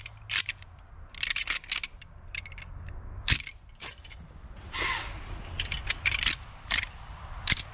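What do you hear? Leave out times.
Deer rattle bag being rattled, its hardwood pieces clacking and clicking in irregular bursts with a few longer rattles, the way a rattle bag imitates two whitetail bucks sparring.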